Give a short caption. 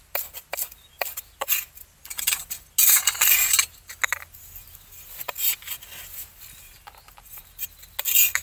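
Large kitchen knife chopping green onions on a wooden chopping block: a quick, steady run of light knocks, thinning out to scattered cuts.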